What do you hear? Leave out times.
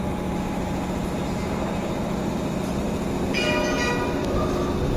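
JR 185 series electric train at a station platform, its motors and wheels giving a steady low rumble as it starts to pull out.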